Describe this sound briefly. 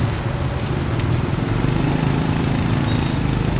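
A motor vehicle's engine running close by, a steady low hum over traffic noise.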